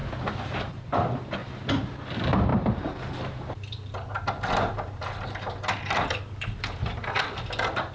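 Footsteps and the clicks and knocks of flat doors being handled at their locks, with one loud knock about two and a half seconds in, over a low steady hum.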